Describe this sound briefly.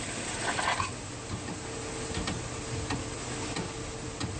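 Steam and hot condensate sizzling and hissing through a Dunham #1 steam trap under test.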